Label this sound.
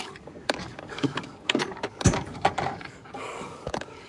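boat gear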